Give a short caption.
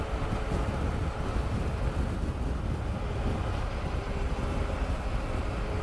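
Wind rushing over the camera microphone on a moving BMW F800 GSA motorcycle, with the bike's parallel-twin engine running underneath at cruising speed, its note drifting slightly as the throttle changes.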